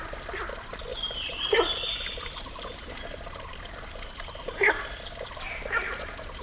三角崙, 魚池鄉五城村, Nantou County - Next to water
Frogs chirping, Bird sounds, Small water
Puli Township, 華龍巷164號, 20 April 2016, 06:17